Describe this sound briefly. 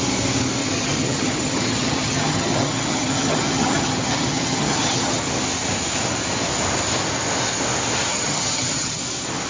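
ESAB Pathfinder CNC plasma cutter cutting sheet metal: the plasma arc and its air make a steady, loud hiss.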